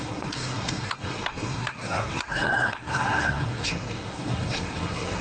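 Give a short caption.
Sharp knocks of a blade chopping the feet and heads off rats on a hard surface.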